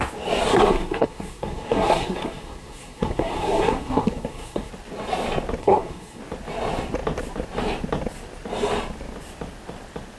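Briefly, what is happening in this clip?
Small plastic spring clamps being handled and snapped onto a subwoofer's basket to hold the newly glued spider down: irregular rubbing and clattering.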